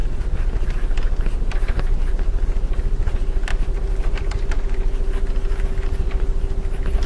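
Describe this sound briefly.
Steady background hum and low rumble with a noisy hiss, dotted with scattered faint clicks and ticks.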